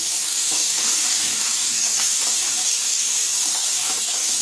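Kitchen tap running steadily into the sink while dishes are washed.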